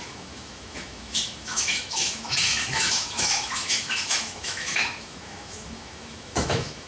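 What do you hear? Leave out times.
Small splashes and knocks in a bathtub as a toddler moves in the bathwater and handles toys.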